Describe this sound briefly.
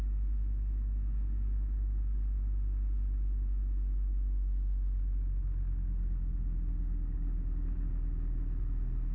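Motorcycle engine running at road speed under heavy wind rumble on the microphone.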